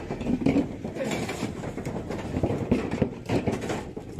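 Coconuts knocking and thudding as they are tossed into plastic basins, an irregular run of knocks that comes thickest a little past the middle.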